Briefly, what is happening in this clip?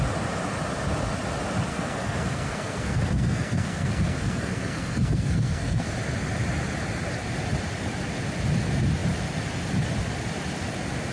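Muddy flash-flood water rushing steadily across a field and over dirt berms. A few low rumbling surges sound through it.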